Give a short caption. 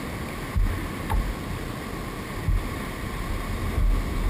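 Low wind rumble on the microphone and water moving against a kayak.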